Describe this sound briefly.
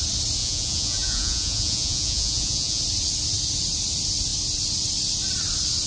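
A dense chorus of cicadas buzzing steadily and high-pitched.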